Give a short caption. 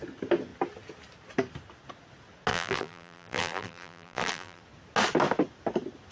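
Dry bamboo poles knocking and clattering against each other as they are picked up, dropped and moved.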